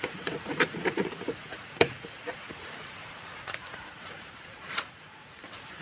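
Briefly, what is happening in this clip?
Scattered light knocks, clicks and rustles of handling: a plastic water jerrycan being picked up and carried, and footsteps on dry leaf litter.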